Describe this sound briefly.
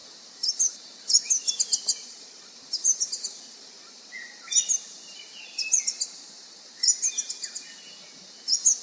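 African dusky flycatcher calling.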